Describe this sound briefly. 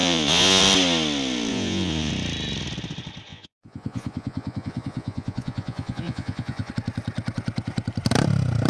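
TVS Apache RTR 200 4V's 198cc single-cylinder engine running through an exhaust with the dB killer baffle removed: it idles.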